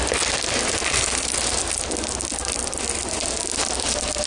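Thin translucent brush sheet being handled close to the microphone, rustling and crinkling faintly with many small irregular crackles.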